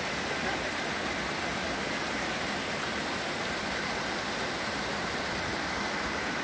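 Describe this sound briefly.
Mountain stream cascading over rocks, a steady rush of water.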